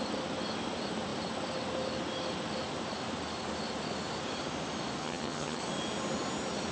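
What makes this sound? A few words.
insects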